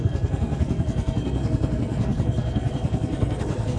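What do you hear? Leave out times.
Storm wind and heavy seas around a container ship.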